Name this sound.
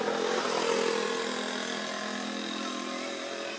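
vehicle engine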